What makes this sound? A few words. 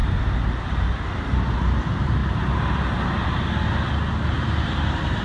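engine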